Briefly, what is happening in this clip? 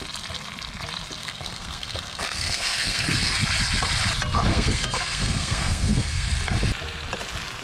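Chunks of parrotfish, bell peppers and eggplant sizzling in a hot wok while being stirred with a ladle.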